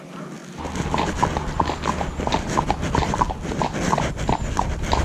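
Horse's hooves clip-clopping at a walk on a hard lane, a regular beat of about four strikes a second, starting about a second in.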